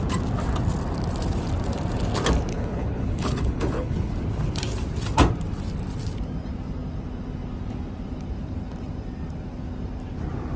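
Metal flap of a vending machine's spoon dispenser pushed and snapping back, with clicks and clacks as a plastic-wrapped spoon is pulled from the slot. The two sharpest clacks come about two and a half and five and a half seconds in, over a steady low rumble.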